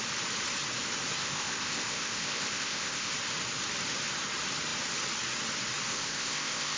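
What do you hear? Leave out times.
Small waterfall pouring off a rock ledge and splashing onto a boulder and rocks below: a steady rush of falling water.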